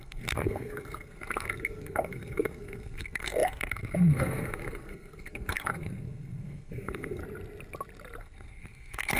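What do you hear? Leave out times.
Water sloshing, gurgling and splashing close around the camera.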